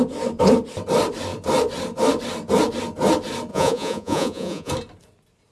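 Japanese pull saw cutting across a timber beam by hand, in even strokes about two a second. The strokes stop about five seconds in as the cut goes through.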